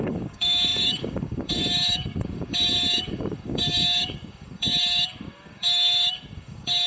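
Railway level crossing warning bells ringing, about one stroke a second, eight strokes in all, stopping near the end.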